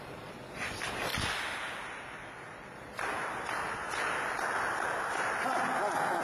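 A sword swung through the air with a sharp swish about a second in. From about halfway there is a steady hiss with light clicks about twice a second.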